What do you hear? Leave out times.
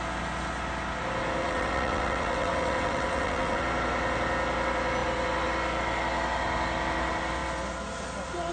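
Fire engine's diesel engine running steadily while it drives the pump feeding the firefighters' hose, a constant even hum.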